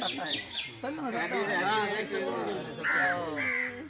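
People talking in a group, with a bird calling in the background, twice near the end.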